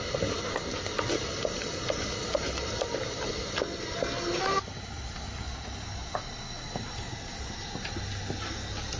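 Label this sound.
stirring stick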